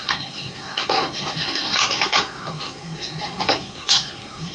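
Latex modelling balloons squeaking and rubbing under the hands as a balloon dog is twisted and shaped: a run of short, irregular squeaks and rubs, the sharpest about four seconds in.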